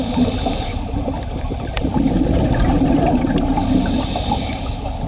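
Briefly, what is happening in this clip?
Scuba regulator breathing underwater: a short hissing inhalation.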